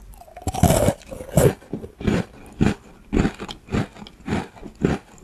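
A crisp Earl Grey butter cookie bitten into with one loud crunch about a second in, then chewed with steady crunching chews, a little under two a second.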